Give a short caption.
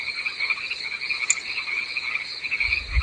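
Steady chorus of frogs calling, a continuous fast pulsing trill.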